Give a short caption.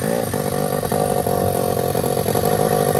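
Kawasaki 550cc two-stroke boat engine running under way at speed, heard close up from on board.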